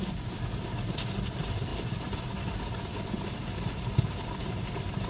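Steady low hum of room noise with a few faint clicks from a crochet hook and yarn being worked; the sharpest click comes about a second in.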